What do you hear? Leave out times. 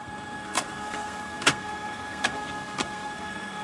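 Canon Pixma G1010 inkjet printer running its print mechanism.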